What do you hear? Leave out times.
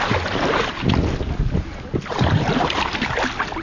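Water sloshing and splashing close against a camera held at the water's surface, in uneven surges, with some wind noise on the microphone.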